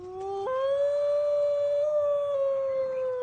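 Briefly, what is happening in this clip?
A man's imitation of a wolf howl, used to call young wolves.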